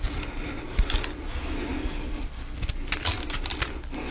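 A large ball of fresh powdery frost ice crackling and crunching under the fingers as it is gripped. It gives a handful of sharp, crisp clicks, the loudest about a second in, with several more between about three and four seconds.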